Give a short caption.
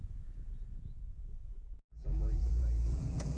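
After a quieter opening, a truck driving along a rough, overgrown trail starts abruptly, heard from a camera mounted on the outside of the vehicle: a loud, steady low rumble of engine, tyres and wind with occasional small knocks.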